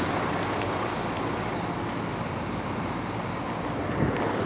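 Steady vehicle noise: a constant wash of traffic with a low engine hum underneath.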